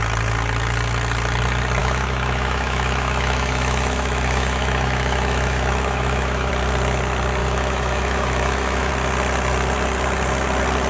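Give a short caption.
Straight-piped Ford 7610 tractor's four-cylinder turbo diesel running at a steady pace while pulling a 10 ft level bar over tilled soil.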